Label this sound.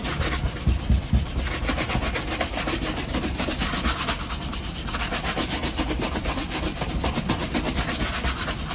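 shoe brush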